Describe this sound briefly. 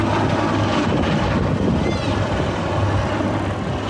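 Helicopters flying overhead, a steady drone of rotors and engines.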